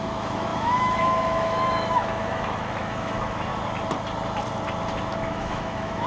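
A steady mechanical hum with a constant high-pitched tone running through it, and faint distant voices calling.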